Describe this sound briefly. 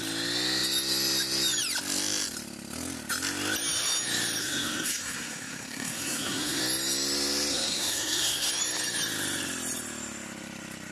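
Stihl FS 131 brush cutter's 4-MIX engine revving up and down as its circular saw blade cuts through brush.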